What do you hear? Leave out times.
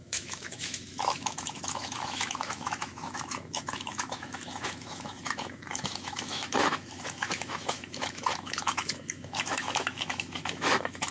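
A dog eating a bowl of rice, chicken, carrot and watermelon: irregular chewing, smacking and clicking of jaws and bowl.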